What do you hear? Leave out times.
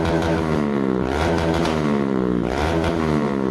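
Honda Monkey 125's single-cylinder engine, fitted with a higher-lift camshaft and breathing through a Yoshimura exhaust, revved hard from idle.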